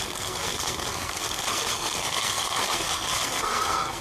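Clear plastic bag crinkling and rustling as it is handled and pulled off an object, a continuous run of small crackles.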